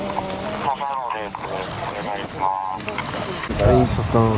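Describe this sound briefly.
People's voices calling out in short shouts.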